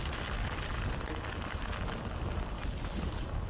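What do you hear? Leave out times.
Bicycle tyres rolling over a gritty, muddy trail, a continuous crackle of small ticks, with wind rumbling on the microphone.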